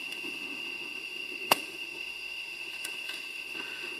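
Cricket trilling steadily, one high unbroken note, with a single sharp click just under two seconds in.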